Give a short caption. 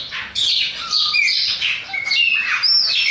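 Chopi blackbirds (Gnorimopsar chopi) singing: a continuous run of short, quick chirping and whistled notes, often overlapping.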